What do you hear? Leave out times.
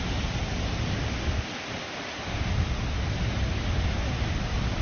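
Steady roar of Niagara's Horseshoe Falls, a thick even rush of falling water.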